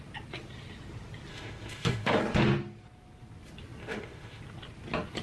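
Two sharp thumps about two seconds in, the second the louder and deeper, amid an otherwise quiet stretch with faint small ticks.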